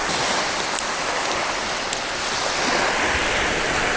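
Small surf waves washing onto a sandy beach, with wind buffeting the microphone; a small click about a second in.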